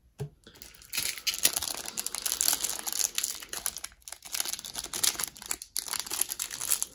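Plastic trading-card pack wrapper crinkling and tearing as it is opened, in irregular crackly bursts that start about a second in.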